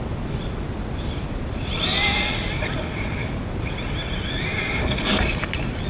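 Brushless electric motor of a Traxxas E-Revo RC truck running the Mamba brushless system, whining in two bursts with the pitch rising as it accelerates. Near the end a sharp knock, the loudest sound, is followed by two short clicks.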